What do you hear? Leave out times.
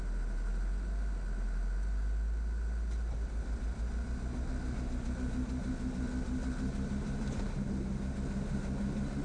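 Jeep Wrangler engine running at low speed as it crawls over rock ledges, heard from inside the cabin as a steady low rumble.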